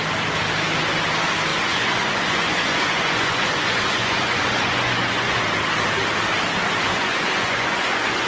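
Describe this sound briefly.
Cashew color-sorting line machinery running steadily: a continuous rushing noise over a low, steady motor hum.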